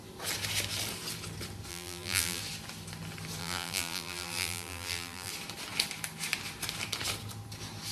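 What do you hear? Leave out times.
Thin plastic parts bag crinkling as it is handled and pulled open.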